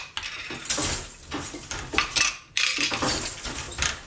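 Wooden floor loom being worked row by row: the shuttle thrown through the shed, the beater pulled and the treadled shafts shifting, giving a wooden clack and clatter about once a second.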